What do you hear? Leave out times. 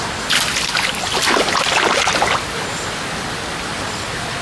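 A hooked trout splashing and thrashing at the water's surface close to the dock as it is played to the landing net.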